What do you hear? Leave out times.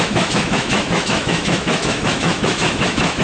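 GWR 4200 Class 2-8-0T steam tank engine no. 4247 working hard up a gradient.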